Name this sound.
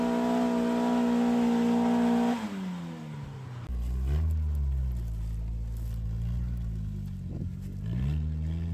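car engine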